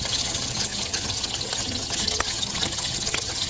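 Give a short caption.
Wire whisk stirring simmering demi-glace sauce in a stainless steel saucepan as the sauce thickens: a steady bubbling hiss with many light clicks of the whisk against the pan.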